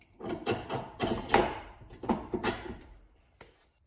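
Long steel hub bolt being worked through the rear knuckle and the polyurethane bushings of the alloy rear control arms: a series of short scraping knocks of metal on metal, with a little ringing.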